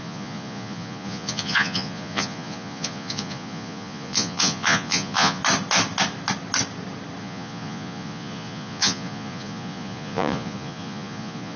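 Sharp metal taps as pliers strike an Eicher tractor starter motor's Bendix drive assembly: a run of about ten quick taps, roughly four a second, with a few single clicks and knocks before and after. A steady low hum sits underneath.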